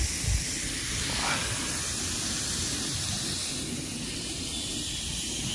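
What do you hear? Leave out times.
Wind gusting on the microphone, rumbling irregularly over a steady hiss.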